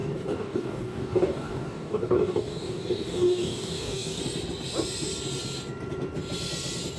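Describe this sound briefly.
Izuhakone Railway ED32 electric locomotive moving off and slowly shunting coupled electric train cars. A steady motor hum runs under hiss and squeal from the wheels on the rails, with occasional knocks.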